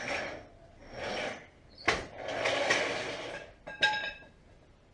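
Steel trolley jack being dragged across a concrete driveway: three stretches of rough scraping and rolling from its wheels, with a sharp knock about two seconds in and a ringing metal clank about four seconds in.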